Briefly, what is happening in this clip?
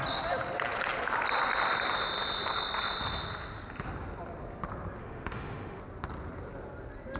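Volleyball rally in a large gym hall.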